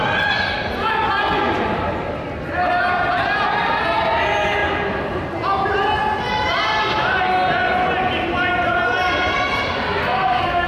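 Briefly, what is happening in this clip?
Spectators and coaches shouting and cheering during a wrestling bout, several voices nearly continuous and echoing in a large gym, with a few knocks mixed in.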